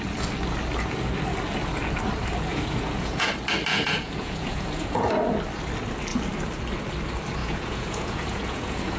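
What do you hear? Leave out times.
Ginataang langka (jackfruit and shrimp in coconut milk) simmering in a metal wok with a steady hiss, while a ladle clinks and scrapes against the wok several times.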